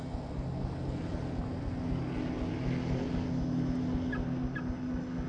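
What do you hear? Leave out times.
Engine drone, steady and low, with a fast regular throbbing pulse.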